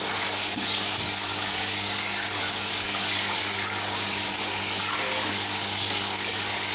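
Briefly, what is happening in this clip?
Steady bubbling and splashing of aquarium aeration at the water surface, with a low steady hum underneath.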